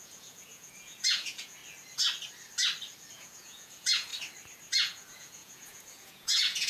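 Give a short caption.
Bird chirping: a dozen or so short, high calls at irregular intervals.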